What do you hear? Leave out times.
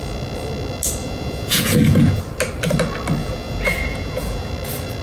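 Light plastic clicks and clatter of hand tools and plastic vacuum parts being handled on a tabletop.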